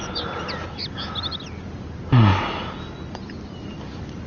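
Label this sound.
sigh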